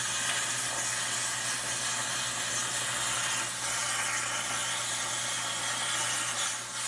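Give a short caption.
CNC plasma table cutting rusty steel plate: the plasma torch's steady, loud hiss of air and arc.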